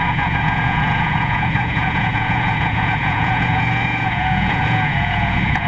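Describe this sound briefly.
Dirt late model race car's V8 engine running hard, heard from inside the cockpit, its note rising and falling as the car laps a dirt oval.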